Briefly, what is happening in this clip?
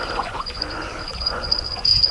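A hooked small shark thrashing and splashing at the water's surface as it is reeled in on a bent rod.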